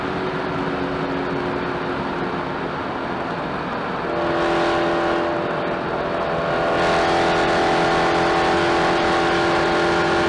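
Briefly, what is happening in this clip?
Onboard sound of a Spec Corvette race car's V8 at high revs under full throttle, its note climbing slowly.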